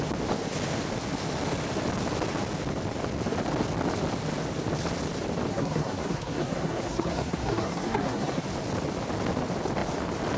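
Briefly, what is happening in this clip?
Steady rush of wind buffeting the microphone at an open window of a moving passenger train, over the train's continuous running rumble.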